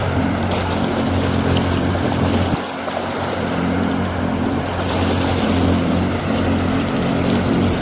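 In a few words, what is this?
motorboat engine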